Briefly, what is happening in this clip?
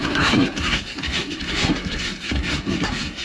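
Stiff sink drain fittings being worked by hand, giving repeated rubbing and scraping sounds with many irregular small knocks.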